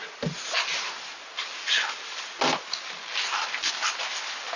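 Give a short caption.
Folded clothes rustling as they are handled and lifted out of a storage drawer.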